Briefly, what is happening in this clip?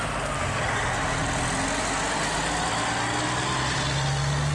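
Log truck's diesel engine running steadily.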